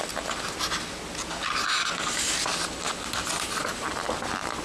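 Pages of a small book being handled and turned: light paper crinkles and finger taps, with a brief swish of the turning page about two seconds in.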